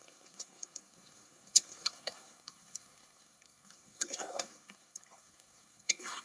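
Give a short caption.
A metal spatula scrapes and knocks against a kadai in irregular strokes as chunks of bottle gourd are stirred.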